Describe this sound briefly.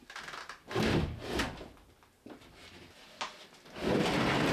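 Power drill running in a string of short bursts, about a dozen.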